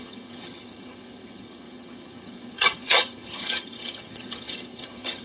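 Ceramic dinner plates being handled, clinking together twice in quick succession about two and a half seconds in, followed by a few faint light knocks.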